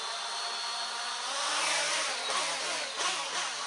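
A small home-built quadcopter's four motors and propellers running under throttle: a steady buzzing whine with several pitches that waver as the motor speeds change, growing louder after about two seconds as the craft lifts off against its tether.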